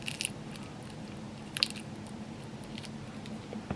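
A person chewing a bite of pizza, with a few short crisp crunches of the crust; the loudest comes about two seconds in.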